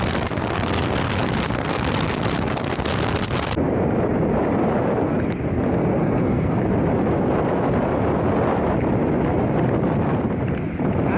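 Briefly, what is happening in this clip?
Heavy wind buffeting on the microphone of a moving vehicle, with the vehicle's running and road noise underneath. No hoofbeats stand out.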